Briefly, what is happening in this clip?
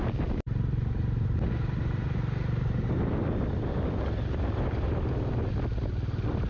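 Motorcycle engine running at a steady speed on a ride along a gravel road, heard from the rider's seat.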